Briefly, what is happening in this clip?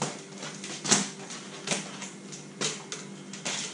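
Thick monofilament wind-on leader being pulled by hand through a loop-to-loop connection: irregular swishes and light clicks of the line sliding and being handled, over a faint steady hum.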